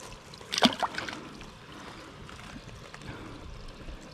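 A small perch dropped back into the lake with one short splash about half a second in; otherwise faint water lapping against the rocks.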